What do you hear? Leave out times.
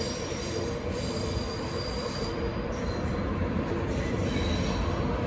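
Coaches of an InterCity 225 train, Mark 4 carriages behind a Class 91 electric locomotive, rolling slowly past with a steady rumble. Thin high-pitched wheel squeals come and go over the top of it.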